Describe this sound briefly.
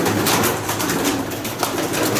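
Pigeons cooing in an enclosed space.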